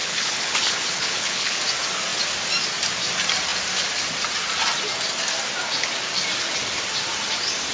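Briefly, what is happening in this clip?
Small wood fire crackling under a pot of rice: a steady hiss with many small sharp crackles.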